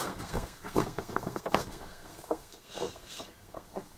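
Hands patting and pressing on the top of a freshly inflated Intex flocked-vinyl air mattress: a string of soft, irregular taps with a brief rub about three seconds in.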